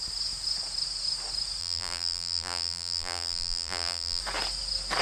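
Steady high chirring of crickets, with slow footsteps starting about two seconds in, about one and a half a second, each step louder than the last as they approach.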